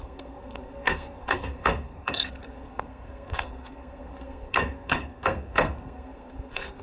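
A large chef's knife chopping pineapple spears into chunks, the blade knocking sharply on a steel flat-top griddle: about a dozen irregular chops, with a brief pause a little after the middle.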